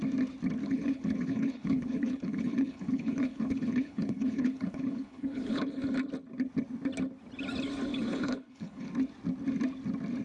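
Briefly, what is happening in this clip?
Water rushing and splashing steadily along the hull of a moving sculling boat, heard close up from the bow.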